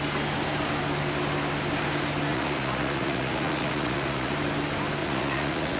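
Steady mechanical hum with a constant low droning tone.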